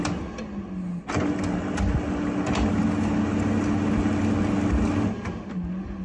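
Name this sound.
laser printer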